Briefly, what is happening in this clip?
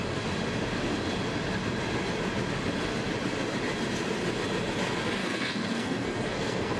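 A long CSX coal train of hopper cars rolling past close by: steady noise of steel wheels running over the rails.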